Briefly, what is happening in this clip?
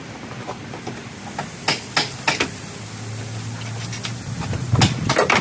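Sharp plastic clicks and taps, in scattered clusters of two to four, as a screwdriver pries at the plastic push clips holding a Honda CR-V's upper grille cover.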